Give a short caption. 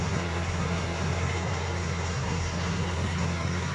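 The Kohler engine of a 2012 Exmark Turf Tracer commercial walk-behind mower running steadily at an even speed.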